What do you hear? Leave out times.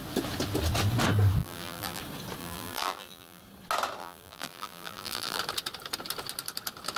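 Small metal parts and hand tools clinking and rattling while a miniature steam locomotive's frame is taken apart, unscrewing the brake actuator column assembly with a spanner and screwdriver. The clicks come in bunches.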